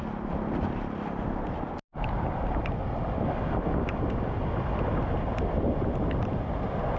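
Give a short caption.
Strong wind buffeting the microphone, a loud low rumble that rises and falls in gusts.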